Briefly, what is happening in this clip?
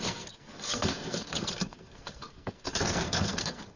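Loose scrap steel pieces clattering and clinking against each other as they are rummaged through and pulled out of a plastic bin, in repeated short clatters.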